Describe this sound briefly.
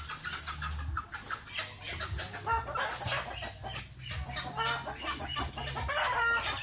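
Chickens clucking in a steady run of short, repeated calls.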